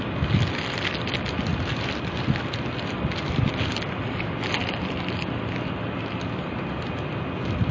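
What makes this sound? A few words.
wind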